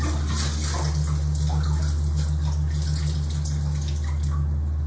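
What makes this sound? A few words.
pouring water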